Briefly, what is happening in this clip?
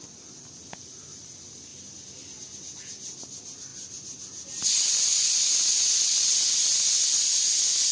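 Kitchen pressure cooker whistle.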